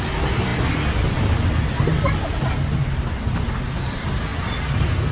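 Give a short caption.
Steady street traffic noise: passing motorbike and car engines making a continuous low rumble.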